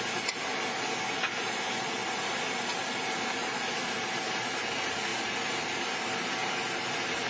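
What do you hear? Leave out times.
Homemade wood-block burner running under stable self-sustaining combustion.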